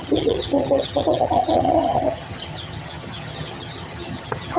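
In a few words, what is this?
animal call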